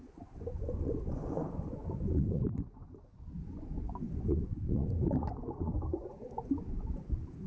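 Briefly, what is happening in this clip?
Underwater sound picked up by a GoPro Hero5 in shallow sea water: a muffled, irregular rumbling and rushing of water moving around the camera, rising and falling in uneven surges.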